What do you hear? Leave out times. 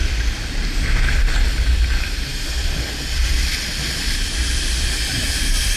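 Skis hissing and scraping over groomed snow on a downhill run, the hiss rising and falling in swells, with low wind buffeting on the microphone.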